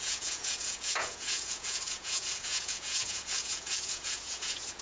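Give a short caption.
Toothbrush scrubbing carbon off an aluminium motorcycle piston wet with oven cleaner: a fast, hissing rasp of bristle strokes, broken by a few louder knocks.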